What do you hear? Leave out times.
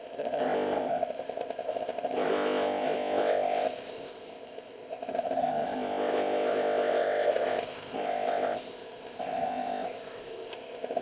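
Dirt bike engine being ridden with the throttle opened and closed over and over.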